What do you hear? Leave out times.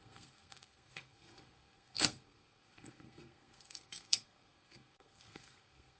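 A flat metal blade prying at the old wooden handle on a rusty draw knife's tang: faint scraping with a few sharp clicks.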